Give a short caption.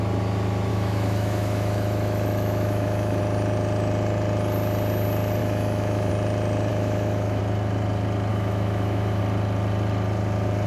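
Engine of a 15 kVA silent generator set running steadily at constant speed, a loud low hum.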